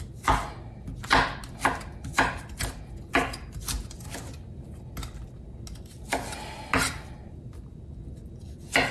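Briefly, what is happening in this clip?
Chef's knife slicing carrots into thin strips on a bamboo cutting board.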